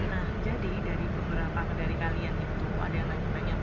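Steady low rumble of a coach bus's engine and running gear heard inside the passenger cabin.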